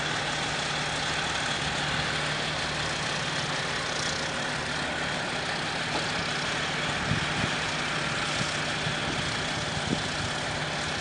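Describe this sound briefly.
M88 armoured recovery vehicle's air-cooled V12 diesel running steadily as the tracked vehicle drives along railway flatcars.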